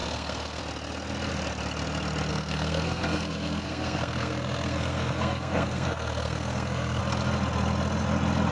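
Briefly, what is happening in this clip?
Sonalika DI-50 RX Supreme tractor's diesel engine running steadily while driving a rotary tiller through the soil.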